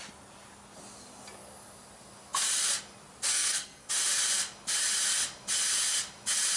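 Compressed air blown into an automatic transmission's third-clutch passage in six short hissing bursts, the last the longest. No thud of the clutch piston applying comes with them, a sign that the third clutch circuit is not taking air.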